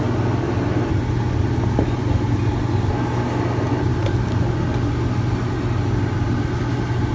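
A steady low hum, with a few faint soft taps as stacks of small paperback books are shifted about in a cardboard box.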